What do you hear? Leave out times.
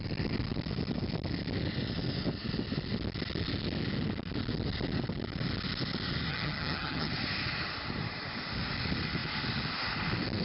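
The twin rear-mounted turbofan engines of a Bombardier CRJ regional jet running at taxi power as the jet rolls slowly: a steady, even jet noise.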